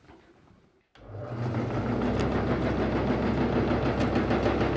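Clipper grain cleaner switched on about a second in: it comes up to speed within about a second and then runs steadily with a fast, even rhythm from its shaking screens and fan.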